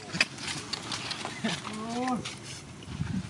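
Long-tailed macaques: a few sharp clicks near the start, then one short call that rises and falls in pitch about two seconds in.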